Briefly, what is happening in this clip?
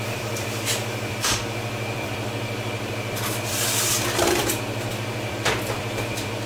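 A steady low electrical hum with scattered knocks and clunks of things being handled and set down.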